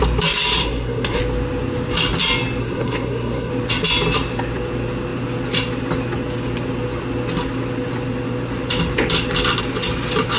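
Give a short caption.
Water pouring briefly into a stainless steel pressure-cooker inner pot.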